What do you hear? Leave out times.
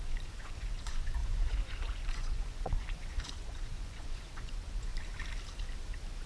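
Kayak being paddled: a double-bladed paddle dipping and splashing, water lapping at the hull with a low rumble underneath.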